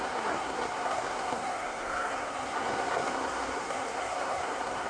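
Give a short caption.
EGO 56-volt brushless 16-inch battery chainsaw cutting through a thick wet oak log: a steady high motor whine over the rasp of the chain in the wood, its pitch sinking slowly as the cut loads the motor.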